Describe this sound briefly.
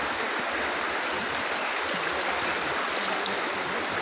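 River water rushing over rocks, a steady, even hiss that does not let up.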